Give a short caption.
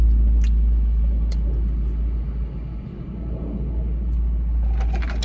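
Steady low rumble of a car idling, heard from inside its cabin.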